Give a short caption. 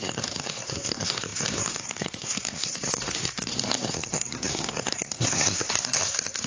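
Stick-welding arc from a coated electrode crackling steadily as it lays a bead.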